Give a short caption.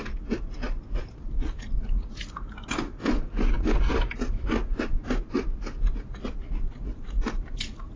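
Close-miked crunching and chewing of crisp snacks, chocolate-coated pretzels and purple sweet potato chips, with many sharp crunches in quick succession and a few louder bites.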